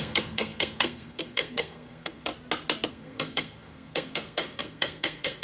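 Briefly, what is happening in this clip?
Hammer tapping a piston down through a band-type piston ring compressor into a cylinder of a Subaru FB20 engine block.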